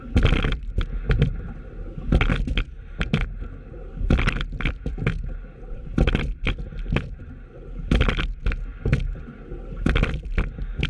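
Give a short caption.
Single racing scull being rowed steadily: the oars catch and pull through the water with splashes and clunks at the oarlocks, and water rushes along the hull.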